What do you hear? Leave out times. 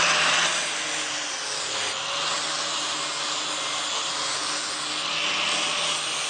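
Electric angle grinder with an abrasive disc grinding the steel of an old butcher's knife: a steady motor whine that wavers slightly in pitch, under the hiss of the disc on metal, dipping briefly several times.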